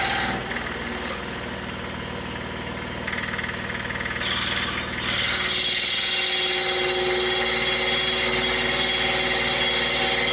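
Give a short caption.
Scroll saw running and cutting through hard maple, a steady buzzing drone.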